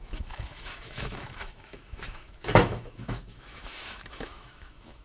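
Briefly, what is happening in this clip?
Cardboard packaging being handled.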